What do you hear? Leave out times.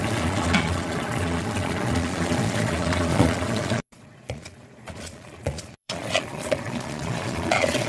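Kitchen prep sounds: tongs and a spoon clinking and scraping against bowls as kimchi is moved onto acorn jelly in a stainless steel bowl and a seasoning sauce is stirred in a small ceramic bowl.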